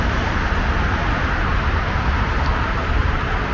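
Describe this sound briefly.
A road vehicle driving: steady low rumble of engine and tyres with road noise.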